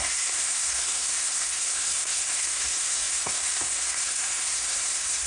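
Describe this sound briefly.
Diced onion, tomato and bell peppers frying in butter in a frying pan: a steady high sizzle that eases slightly over time. A wooden spoon stirring against the pan adds scattered clicks and knocks.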